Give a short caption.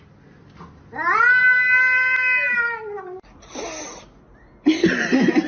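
Domestic cats yowling: two long, drawn-out meows that rise and fall in pitch.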